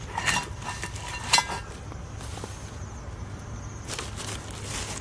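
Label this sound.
frying pan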